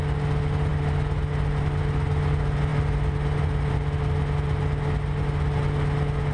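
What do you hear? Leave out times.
Rotorway 162F kit helicopter in cruise flight, its engine and rotors running with a loud, steady, unchanging drone.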